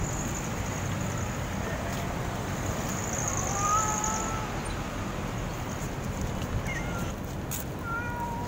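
Stray cats meowing faintly: a drawn-out meow about three and a half seconds in and a few short meows near the end, over steady low background noise.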